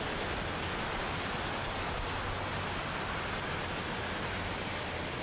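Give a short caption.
Steady rushing of a waterfall, slowly growing fainter.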